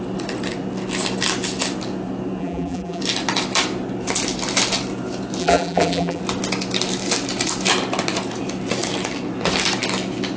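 Scissors snipping open a foil trading-card pack, then irregular crinkling of the wrapper, small clicks and the light handling of cards being slid out. There is a sharp clack about five and a half seconds in as the scissors are put down on the table, over a faint steady low hum.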